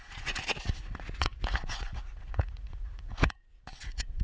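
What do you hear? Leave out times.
Irregular knocks, clicks and scraping from a GoPro camera strapped to a dog's back, its mount and harness jostling and rubbing as the dog moves.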